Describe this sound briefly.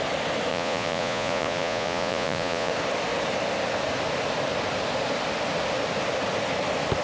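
Shiraito Falls, a broad curtain of many thin falls over a rock face, rushing with a steady, loud roar of falling water.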